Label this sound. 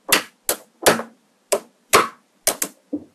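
magnetic balls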